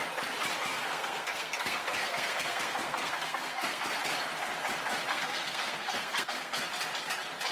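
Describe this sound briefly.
Brush cutter engine running steadily at high speed, with a fast buzzing pulse.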